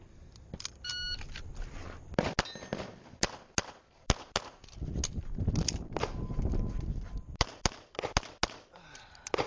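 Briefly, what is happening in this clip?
Semi-automatic pistol fired in quick pairs and short strings at close targets, several strings in turn with pauses between them.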